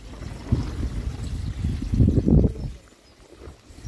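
Pond water sloshing and splashing, low and muffled, swelling to its loudest about two and a half seconds in and then dying away.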